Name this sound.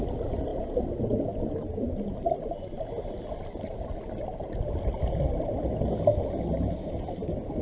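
scuba bubbles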